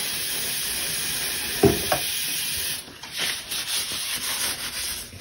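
Tap water running steadily into a bathroom sink, with a knock about one and a half seconds in; the water stops suddenly about two and a half seconds in, leaving soft intermittent rubbing and rustling of a paper towel drying a denture cup.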